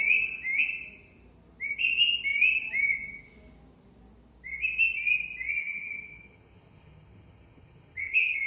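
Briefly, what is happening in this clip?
Rose-ringed parakeet mimicking a phone's message ringtone.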